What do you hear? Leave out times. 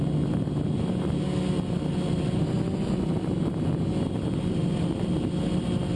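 DJI Phantom quadcopter's motors and propellers humming loudly, close to the onboard camera.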